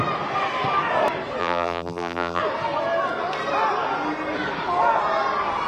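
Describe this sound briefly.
Several voices talking and calling out over one another during live football play.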